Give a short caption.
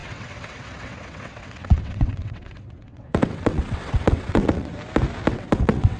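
Fireworks display.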